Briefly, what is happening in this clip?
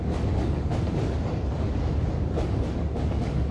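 R42 New York City subway train pulling out of an elevated station.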